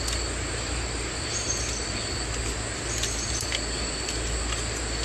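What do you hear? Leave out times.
Steady high-pitched insect chirring.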